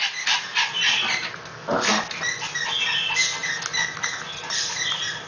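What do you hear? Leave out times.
Small dogs sniffing and scrabbling about on a hardwood floor, their claws clicking and scratching in quick irregular bursts as they hunt for a mouse, with a few brief squeaky whines.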